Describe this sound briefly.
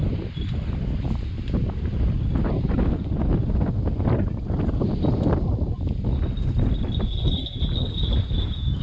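Wind buffeting the microphone while walking along a woodland path, with scattered footstep crunches.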